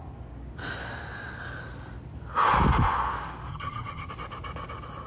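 A woman sobbing: shaky crying breaths, with one loud gasping sob about halfway through, then a trembling, whimpering sob.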